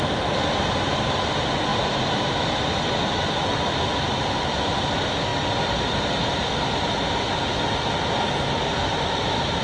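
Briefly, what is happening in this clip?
Rubber-tyred MP05 metro train running steadily through a tunnel, a continuous rumble and hiss of tyres and motors.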